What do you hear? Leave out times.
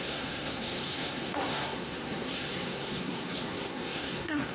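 Spaghetti noodles and stir-fried vegetables sizzling in a hot nonstick pan as they are tossed with a wooden spatula.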